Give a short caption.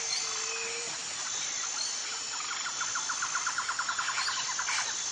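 Tropical jungle ambience of birds and insects. A steady high pulsing insect chorus runs throughout.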